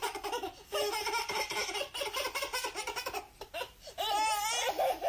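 Babies laughing in rapid, repeated giggles, with a higher wavering squeal a little after the middle.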